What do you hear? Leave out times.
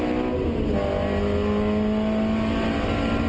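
Racing car engine heard from inside the cabin at speed.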